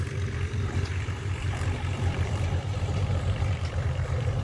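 Antique farm tractor engine running hard and steady under load as it pulls the weight sled down the track, with a deep, rapid pulsing thrum.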